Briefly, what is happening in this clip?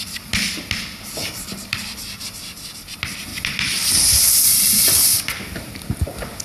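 Chalk writing on a blackboard: scattered sharp taps and short scratches as the chalk strikes and drags across the board.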